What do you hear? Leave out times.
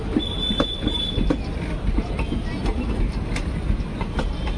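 Indian Railways ICF passenger coaches rolling past at close range: a steady low rumble with continual irregular clicks and clanks of wheels over the rail joints.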